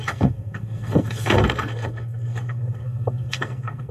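Knocks and clicks from a sink drain hose and its fittings being handled and worked into place, the loudest knock about one and a half seconds in, over a steady low hum.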